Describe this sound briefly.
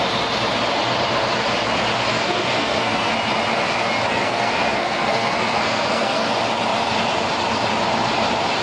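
Spindle log lathe running, peeling a log into a continuous sheet of veneer that feeds out onto a roller conveyor: a loud, steady, dense machine noise that holds at one level throughout.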